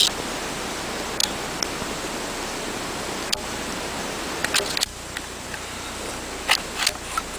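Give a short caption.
Sharp metallic clicks and snaps from handling a CZ 452 .22 bolt-action rifle: a cartridge pressed into its magazine and the bolt worked.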